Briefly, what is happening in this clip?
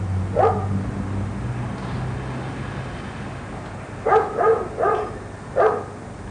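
A dog barking in two runs.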